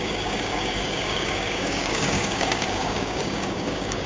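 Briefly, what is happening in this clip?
Model diesel locomotive and its wagons running along a model railway track.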